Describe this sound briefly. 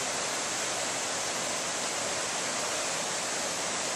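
Steady rushing of fast-flowing river water over rocks, an even hiss that does not let up.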